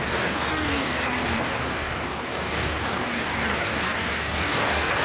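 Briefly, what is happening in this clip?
Steady rushing of wind and waves on an open shoreline, with a low wind rumble on the microphone.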